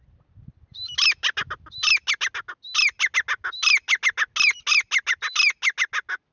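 Grey francolin (teetar) calling: a loud run of about five repeated phrases, each opening with a high rising-and-falling note and followed by a quick string of sharp notes. It starts about half a second in and stops abruptly a little after the middle. Faint low rustling comes before it.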